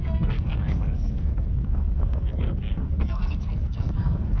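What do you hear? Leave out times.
Steady, heavy wind buffeting the microphone of a camera high on a parasail rig. There are faint snatches of voices now and then.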